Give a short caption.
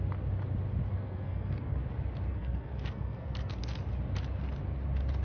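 Steady low engine rumble.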